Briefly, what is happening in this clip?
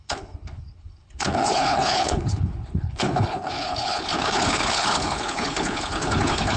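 Old Massey Ferguson tractor engine being started.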